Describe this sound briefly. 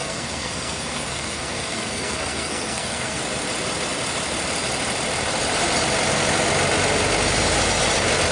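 Small diesel shunting locomotive running as it slowly moves a string of passenger coaches.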